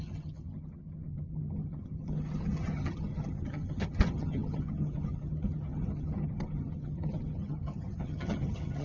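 Vehicle cabin on a rough gravel forest road: a steady low rumble of engine and tyres, with a few sharp knocks and rattles as it goes over bumps.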